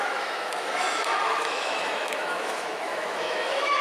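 Indistinct background chatter of people's voices, with a few light clicks or knocks scattered through it.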